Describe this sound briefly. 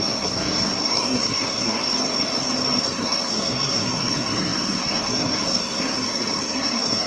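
Toilet paper roll production line machinery running: a high-pitched motor whine holds one steady pitch.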